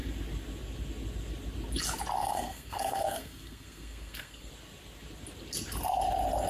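Scotch whisky poured from a miniature sample bottle into small glass tasting glasses, in short trickles. There are two brief pours about two and three seconds in, and a longer one near the end.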